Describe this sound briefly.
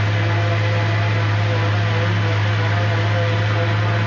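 International 1256 tractor's diesel engine working steadily under load, driving a New Holland 790 forage harvester with an 822 corn head as it chops standing corn. It makes a loud, even drone with a constant hum from the chopper, and the pitch does not change.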